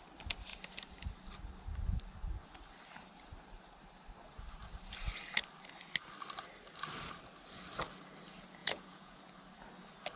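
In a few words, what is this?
water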